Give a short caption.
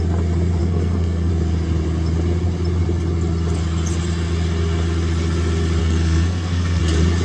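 Diesel engine of heavy earthmoving equipment running steadily at an even speed, a low constant hum.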